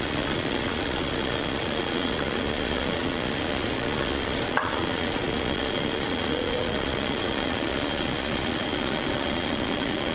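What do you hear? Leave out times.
Leadwell V 20iT vertical machining centre running, its spindle spinning a cutter against a part on the tilting rotary table, with a steady loud whir and a high steady whine.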